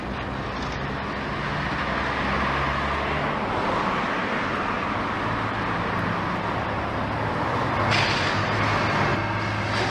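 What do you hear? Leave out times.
High-reach demolition excavator's diesel engine running under hydraulic load, its pitch shifting as the boom and crusher jaw work, over the crunching and clatter of brick and masonry being broken from the wall.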